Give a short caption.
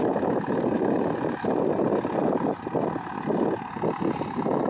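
Ford 6610 tractor's four-cylinder diesel engine running steadily while plowing, with an uneven fluttering roughness in its sound.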